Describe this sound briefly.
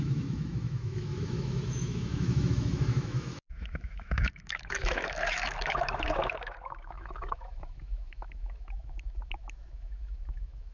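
Three spliced animal sounds. First a low rumbling alligator growl. After an abrupt cut, water gurgling and sloshing with scattered clicks.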